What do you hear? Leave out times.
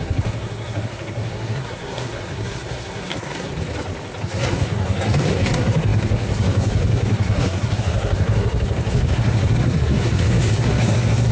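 Gusty wind buffeting the phone's microphone: a loud low rumble that swells and fades with the gusts.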